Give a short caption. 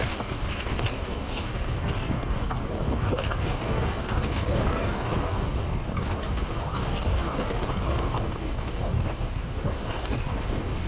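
Wind buffeting the microphone of a mountain bike descending at speed, with the tyres running over the trail and the bike rattling over bumps, many small knocks in a constant loud rush.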